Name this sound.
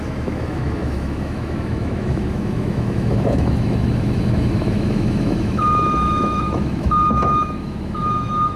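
loader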